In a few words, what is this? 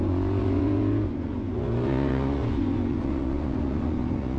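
motorcycle engine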